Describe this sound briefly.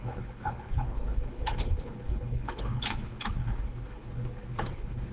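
Irregular clicks of a computer mouse and keyboard, single clicks scattered through with short runs of keystrokes, over a low steady hum.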